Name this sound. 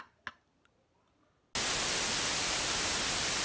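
laugh and static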